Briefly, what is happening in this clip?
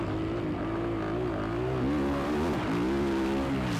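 Motocross bike engines racing, revving up and dropping back over and over.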